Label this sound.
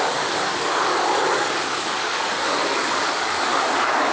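water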